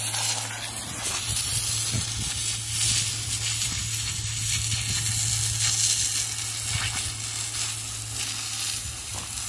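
A thin, pressurised jet of water spraying from the tube nozzle of a homemade air-pressurised plastic-bottle water gun, hissing steadily as it spatters onto dry dirt.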